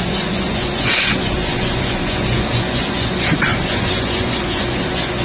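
Steel toenail nippers snipping a toenail: one sharp click about three and a half seconds in. A short hiss comes about a second in, over a steady low background hum.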